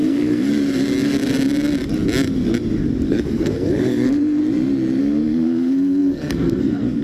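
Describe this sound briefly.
Dirt bike engine run hard in an off-road race, heard close up from the rider's own bike: it comes in suddenly, revs rise and fall as it shifts through the gears.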